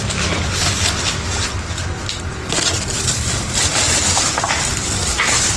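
Close-up crunching and crackling, many small irregular clicks typical of chewing crunchy food right by the phone's microphone, over a steady low hum.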